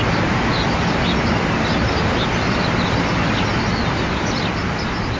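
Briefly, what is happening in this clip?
Outdoor rural ambience.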